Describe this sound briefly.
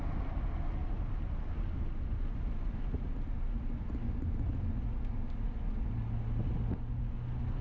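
Cabin noise of a 2003 Nissan Maxima being driven: the 3.5-litre V6 engine running under way together with a steady rumble of road noise, the engine note shifting as the throttle changes.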